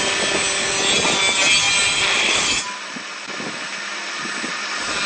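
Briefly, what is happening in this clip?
Table saw running and ripping along small wooden sticks: a steady whine from the spinning blade with the rasp of the cut. The sound changes abruptly several times.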